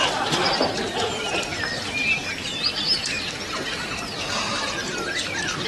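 Birds chirping and twittering in short, scattered calls over a faint outdoor hiss, with a soft knock right at the start.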